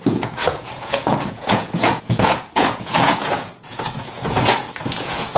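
Large cardboard box being opened by hand: the packing tape is cut along the edge and the flaps are pulled open, making a quick, irregular series of scraping, tearing and crinkling cardboard noises.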